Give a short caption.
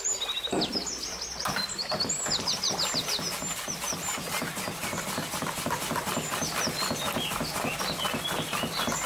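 Small birds chirping and trilling in the background, with a few single knocks.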